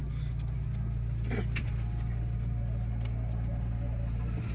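Steady low machine hum from the standing 207 series electric train's onboard equipment, which starts abruptly. Near the end a falling electric whine begins as another train approaches on the next track.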